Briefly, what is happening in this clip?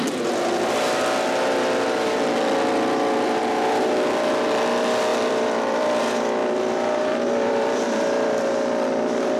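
Race motorcycle engine running at a fast, steady idle.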